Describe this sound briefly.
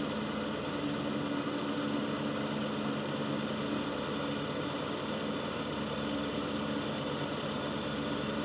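Scag Cheetah zero-turn mower's engine running steadily.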